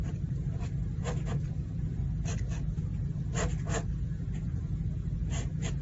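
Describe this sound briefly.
A pen scratching quick, irregular sketching strokes on sketchbook paper, in short bursts with pauses between, over a steady low hum.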